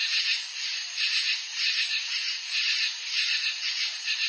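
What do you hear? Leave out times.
Katydids calling: a high-pitched, raspy, hissing buzz repeated in quick, even pulses.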